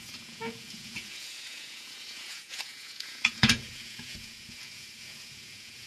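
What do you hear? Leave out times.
Egg mixture sizzling in a rectangular tamagoyaki pan on a gas burner.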